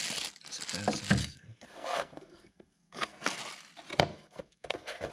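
Plastic bag rustling and cardboard packaging scraping as items are lifted out of a box, with a few sharp knocks.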